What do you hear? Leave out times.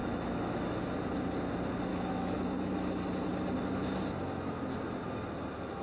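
A 1997 Lexus LX450's 4.5-litre straight-six engine runs at crawling speed on a rough trail.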